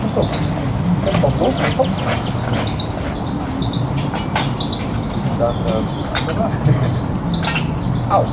07.05.2009 das Restaurant auf dem Petersberg schliesst, letzte Gäste. Im Hintergrund ist das Rauschen der 200m unterhalb gelegenen Stadt Königswinter zu hören.
Große Bedeutung für die deutsche Nachkriegsgeschichte erlangte der Berg als Sitz der Alliierten Hohen Kommission, die sich aus den höchsten Vertretern der Siegermächte in Deutschland nach dem Zweiten Weltkrieg zusammensetzte und von 1949 bis 1955 bestand.
Restaurant Petersberg, closing time, last guests talking, background noise of city Königswinter 200m below. After World War II the Hotel Petersberg became the seat of the Allied High Commission for Germany. The Occupation Statute was issued here on September 21, 1949. Several weeks later, November 22, 1949, the Petersberg Agreement was signed between Chancellor Adenauer and the Western Allies. The Allied High Commission resided on the Petersberg until 1955, when West Germany gained its sovereignty.
Königswinter, Germany